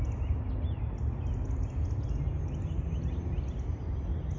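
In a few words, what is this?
bird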